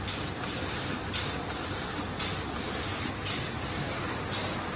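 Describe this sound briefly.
A 1987 MAN Roland 802 sheet-fed offset printing press running: a steady mechanical din with a regular ticking through it.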